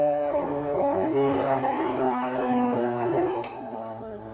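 Hand-cranked air raid siren wailing, a single steady tone that sags slowly in pitch and drops somewhat in loudness near the end as the winding eases.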